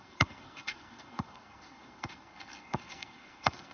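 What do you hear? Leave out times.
Basketball dribbled on an asphalt court.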